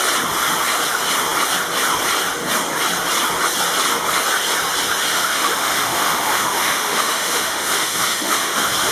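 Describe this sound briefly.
Vacuum cleaner running.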